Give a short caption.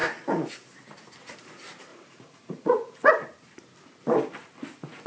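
A Shih Tzu barking in short, separate bursts as it attacks a bath towel.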